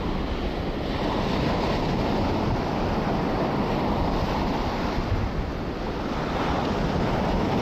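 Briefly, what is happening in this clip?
Small waves breaking and washing up the beach, with wind rumbling on the microphone.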